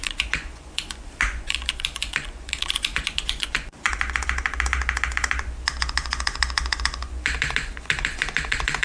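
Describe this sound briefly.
Iron 165 custom mechanical keyboard, with a polycarbonate and brass case, aluminium plate, Zaku switches and GMK keycaps, being typed on continuously as a rapid stream of keystroke clacks.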